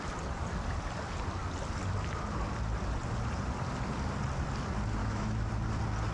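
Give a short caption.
Steady rush of a flowing river, with a low rumble underneath.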